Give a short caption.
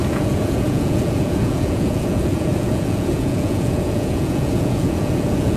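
Steady roar of an airliner's engines and rushing air heard inside the passenger cabin during the descent to land, with a faint steady hum.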